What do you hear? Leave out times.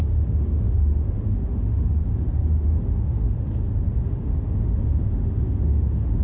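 Steady road and engine noise inside a moving car's cabin.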